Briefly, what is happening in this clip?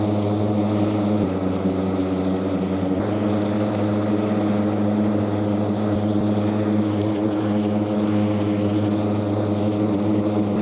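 Kärcher battery-powered commercial rotary lawn mower running at maximum blade speed while cutting and collecting grass: a steady electric motor-and-blade hum whose pitch shifts slightly up and down a few times.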